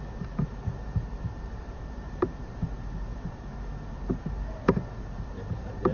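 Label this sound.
mouse clicks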